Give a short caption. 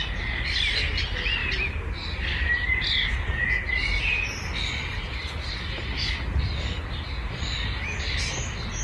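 Wild birds chirping and singing, many short high calls and trills overlapping.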